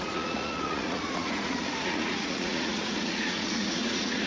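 NZR KA-class 4-8-4 steam locomotive KA 945 running past at speed with its train of carriages, giving a steady rumbling, clattering noise. A thin high whine rises and then falls in pitch over the first two seconds.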